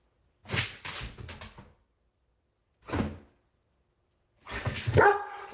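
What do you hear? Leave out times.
Doberman barking at a stuffed toy dog it takes for a strange dog: four loud bursts of barks with short silences between, the last burst the longest.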